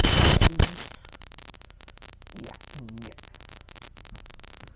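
Loud scratchy rustling right on the laptop microphone for just under a second, then a low steady hiss with a faint, brief murmur about three seconds in.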